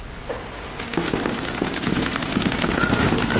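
Several paintball markers firing rapid strings of shots. The shots start about half a second in and pile up into a dense, continuous run of pops that grows louder.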